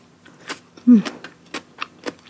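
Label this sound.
chewing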